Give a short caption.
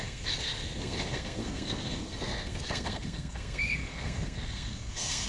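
Downhill mountain bike ridden fast down a dirt track, heard from the bike-mounted camera: wind buffeting the microphone, tyres on loose dirt and the bike rattling over bumps, with a few short high squeals from the brakes.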